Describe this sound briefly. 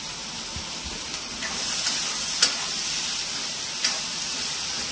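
Chopped mixed vegetables sizzling in oil in a cooking pan.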